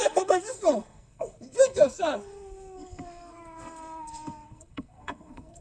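Women laughing and making wordless vocal sounds, then a long held vocal note of about two and a half seconds that slowly sinks in pitch.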